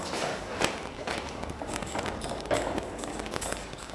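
Footsteps going down concrete stairs, an irregular series of light scuffs and taps.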